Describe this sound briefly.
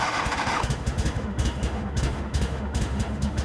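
Barreto 30SG stump grinder's 31-horsepower gas engine being started on its electric starter.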